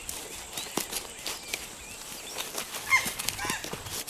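Forest ambience: several short bird chirps, rising and falling, with a cluster of them about three seconds in, and scattered light clicks and taps.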